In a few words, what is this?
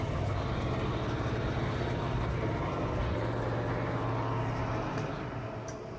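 wood lathe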